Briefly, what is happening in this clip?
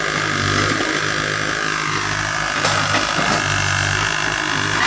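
Mini excavator's diesel engine running at a steady drone.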